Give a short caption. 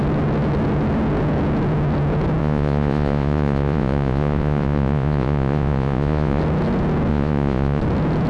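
A small camera drone's electric motors and propellers whirring loudly and steadily, heard up close with a low hum under a wash of rotor noise.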